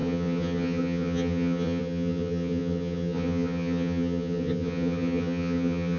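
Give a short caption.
A steady mechanical hum with one strong mid-pitched tone, like a running room appliance, with a few faint, brief clicks.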